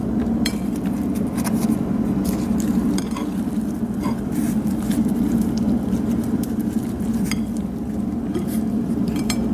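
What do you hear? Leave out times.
Plate and kitchen utensils handled while lettuce leaves are laid onto a pita, giving scattered light clicks and clinks over a steady low hum.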